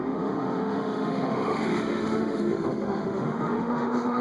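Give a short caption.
Race car engines running steadily as a group of cars circles the oval past the grandstand at pace speed, with a public-address announcer's voice faintly underneath.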